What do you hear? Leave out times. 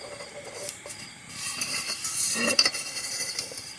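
A sheet of newspaper rustling and rubbing as hands press it flat into an oiled metal cake tin.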